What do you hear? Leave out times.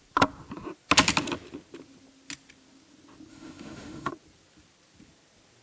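Laptop keyboard keys tapped in a scattered run.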